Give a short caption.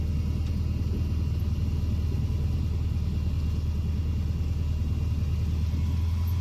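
Cessna 150's four-cylinder Continental O-200 engine and propeller running at low taxi power, heard from inside the cockpit.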